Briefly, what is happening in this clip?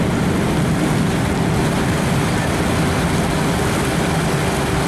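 Boeing 777's twin jet engines passing low on landing.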